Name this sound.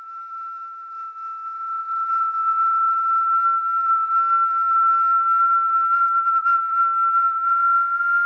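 whistling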